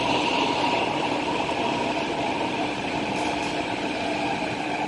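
Driverless Thomson-East Coast Line MRT train heard from inside the carriage as it slows into a station and comes to a stop: a steady hum with several whining tones over a rumble, getting gradually quieter.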